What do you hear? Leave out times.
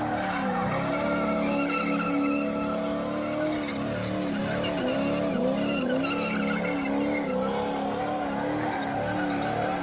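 Cars doing burnouts and donuts: engines held at high revs with a wavering note while the rear tyres spin and squeal.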